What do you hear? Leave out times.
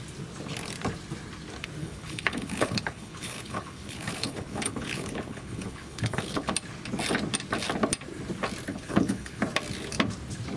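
Hand ratchet wrench clicking in repeated runs of strokes as the bolts holding the new rear beam bushings are tightened.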